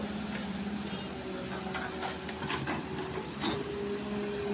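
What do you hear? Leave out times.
Heavy diesel engines of a crawler excavator and a dump truck running steadily.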